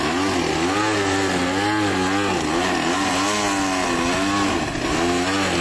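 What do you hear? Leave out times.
DLE 55 single-cylinder two-stroke gas engine on a 3D aerobatic RC biplane, running on its stock muffler and turning a Vess propeller.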